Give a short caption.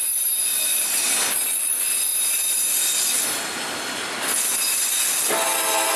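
Freight train of autorack cars rolling past close by: a steady rumble and rattle of steel wheels.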